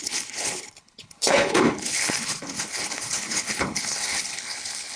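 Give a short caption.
Plastic bag lining crinkling and rustling as it is peeled off a molded dome of rice.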